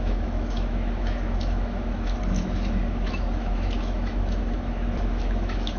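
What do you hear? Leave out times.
Two people eating spicy instant noodles with forks: soft wet chewing and slurping with many small scattered clicks, over a faint steady low hum.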